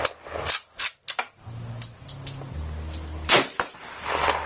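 Bolt-action rifle being cycled, a few sharp metallic clicks in the first second and a half, then one loud rifle shot about three and a half seconds in.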